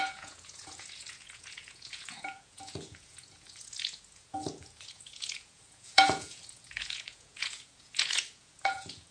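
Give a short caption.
Wooden spoon mixing mayonnaise-dressed macaroni salad in a large glass bowl: repeated wet, squishy strokes through the pasta. Several times the spoon knocks the glass, which rings briefly.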